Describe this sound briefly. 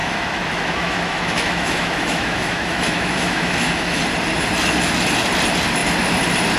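A Class 56 diesel locomotive hauling a rake of coal hopper wagons runs past with a steady low engine drone and wagon rumble that grows louder.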